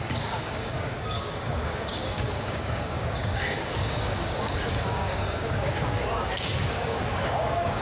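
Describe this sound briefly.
Basketball gym ambience: a murmur of spectator and player voices echoing in a large hall.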